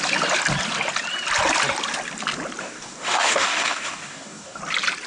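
Shallow river water sloshing and splashing around a wading man's legs and the pontoons of a catamaran as he pushes it off from the bank, in uneven swells.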